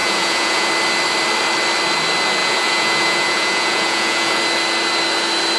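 Vacuum cleaner running steadily: an even rush of air with a constant high motor whine.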